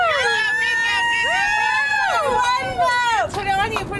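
Women's excited high-pitched shrieks and whoops: long drawn-out cries that rise and fall, several voices overlapping at first, breaking off briefly about three and a half seconds in.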